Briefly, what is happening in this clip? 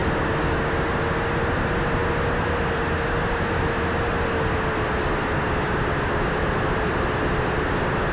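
Heli-Max 230SI quadcopter's electric motors and propellers, heard through its own onboard camera.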